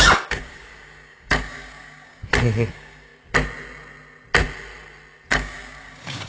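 Clock ticking, one sharp tick about every second, each tick dying away quickly.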